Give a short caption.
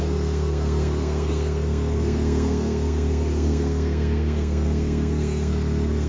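Small boat's outboard motor running steadily at cruising speed, with the rush of water spraying off the hull.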